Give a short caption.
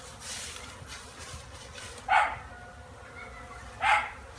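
A dog barking.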